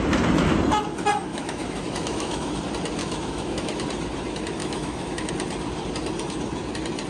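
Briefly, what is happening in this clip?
R62A subway train running on elevated track, a steady rumble with wheels clattering over the rail joints.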